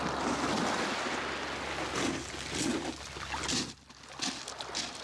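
Small waves washing onto a pebble beach, the water hissing over the stones with a few sharp clicks of pebbles. The wash falls away briefly about four seconds in, then picks up again.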